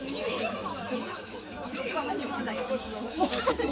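Crowd chatter: many people talking at once around busy stalls, with no single voice standing out. A couple of short sharp knocks come about three and a half seconds in.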